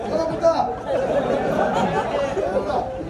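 Several voices talking and chattering at once.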